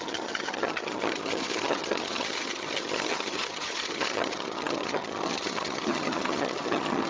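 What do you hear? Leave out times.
Many fireworks going off at once: continuous crackling with louder bangs now and then.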